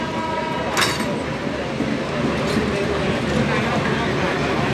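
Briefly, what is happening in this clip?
Express train coaches rumbling past on the rails.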